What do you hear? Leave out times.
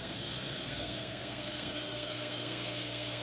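PowerXL self-cleaning juicer running its rinse while hot water is poured into the chute. Water rushes through and streams from the spout into a stainless steel bowl over a steady motor hum.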